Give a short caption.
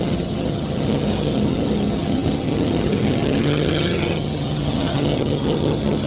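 Single-cylinder four-stroke ATV engine running under way. Its pitch dips and climbs back several times as the throttle is eased off and opened again.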